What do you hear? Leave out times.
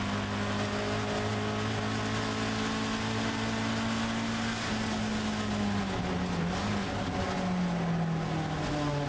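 Alfa Romeo 1750 GTV's twin-cam four-cylinder engine running hard under racing load, heard from inside the cabin.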